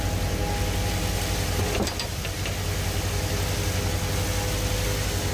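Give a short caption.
Concrete boom pump truck running hard while pumping lightweight concrete: a steady engine and hydraulic drone.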